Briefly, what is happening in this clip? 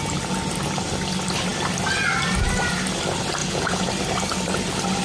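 Mutton samosas deep-frying in hot oil in a kadai over a low flame: a steady low sizzle with light crackling.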